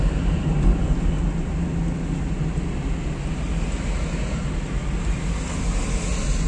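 Steady engine and road noise heard from inside the cabin of a car driving slowly along a road.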